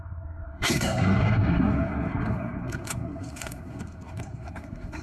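A single rifle shot about half a second in, its report rolling away over a second or two, followed by a couple of sharp clicks.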